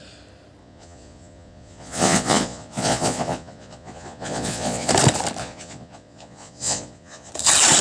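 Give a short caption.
Packaging being opened: a few short rustles and tears of a cardboard biscuit box.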